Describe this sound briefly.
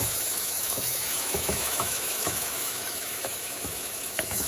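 Raw mutton pieces sizzling loudly in a pan of onions and tomatoes in hot oil.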